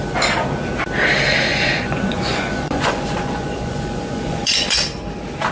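Chopsticks and tableware lightly tapping and scraping against ceramic soup bowls while garnish is placed on the soup, with two sharp clicks close together near the end.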